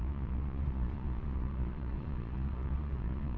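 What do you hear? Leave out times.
Steady low rumble of outdoor background noise.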